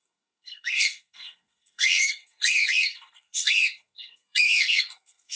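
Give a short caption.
Cockatiels calling.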